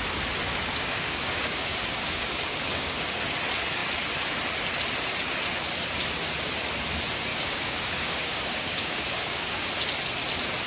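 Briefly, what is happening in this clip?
Heavy thunderstorm rain pouring down steadily.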